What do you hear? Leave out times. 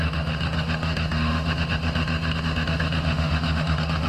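Several dirt bike engines held at high revs while their rear wheels spin in a muddy puddle, spraying water and mud.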